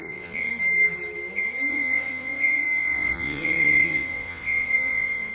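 Scissor lift rising: its hydraulic pump motor whines and shifts in pitch as the platform goes up, over a high beeping motion alarm that pulses about once a second.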